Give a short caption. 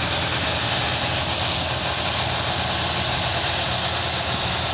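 New Holland 8080 combine harvester running steadily while cutting wheat.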